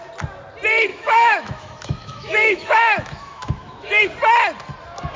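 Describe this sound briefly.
Basketball shoes squeaking on a hardwood gym floor during play.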